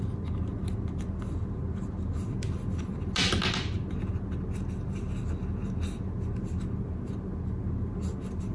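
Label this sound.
light bulb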